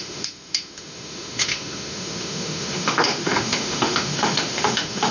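A metal spoon clinking against a drinking glass while stirring sour cream into flour and water: a few clinks at first, then a steady run of several clinks a second from about halfway. Frying vegetables sizzle in a pan underneath.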